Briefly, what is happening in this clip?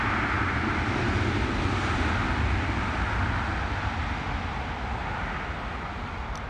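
Jet engine noise from an Airbus A330-300's Rolls-Royce Trent 772 turbofans as the airliner passes on the ground.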